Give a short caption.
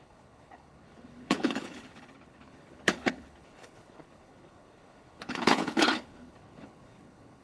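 Stainless-steel panels of an S'more Magic Stove folding wood stove clinking and clanking as it is lifted out of its bag and unfolded. Sharp metal knocks come one at a time.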